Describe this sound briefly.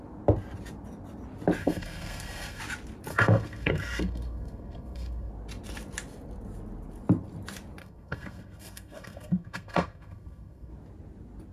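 Objects being handled on a wooden desk: scattered knocks and clicks as a paulownia-wood box, a glass sake bottle and a lacquered bowl are picked up and set down.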